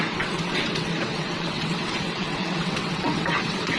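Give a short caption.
Chopped garlic sizzling in hot oil in a frying pan, with many small crackling pops. A spatula stirs it, adding scrapes and a few sharper clicks against the pan.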